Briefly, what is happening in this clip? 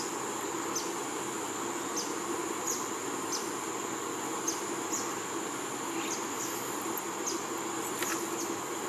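Steady high-pitched drone of insects in the tree canopy, over a low steady hum.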